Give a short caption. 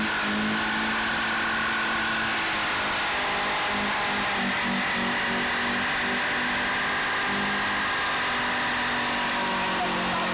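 Honda CRX engine held at high revs in a stationary front-wheel-drive burnout, the front tyres spinning and squealing; very loud throughout.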